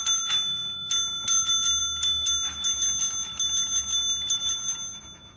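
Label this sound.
service bell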